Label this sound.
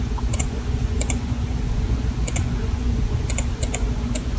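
computer clicks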